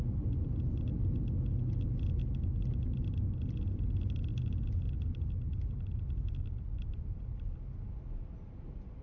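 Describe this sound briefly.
Car road and engine rumble heard from inside the cabin while driving.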